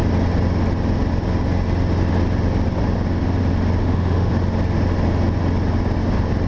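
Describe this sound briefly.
Robinson R22 helicopter in steady cruise, heard from inside the cabin: its engine and rotors make an even, unchanging drone dominated by a strong low hum.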